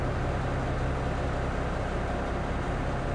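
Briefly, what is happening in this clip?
Truck diesel engine running steadily to power the hydraulics of an Amco Veba knuckle-boom crane, with the hydraulic hum shifting in pitch as the boom is moved by remote control.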